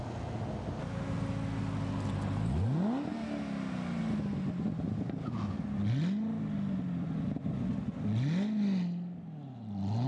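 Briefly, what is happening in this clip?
Chevrolet Corvette V8 engines accelerating hard past, one car after another. The exhaust note climbs through each gear and drops at the shifts, with a few sharp, quick revs.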